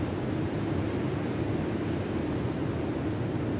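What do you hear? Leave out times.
Steady low roar of ocean surf.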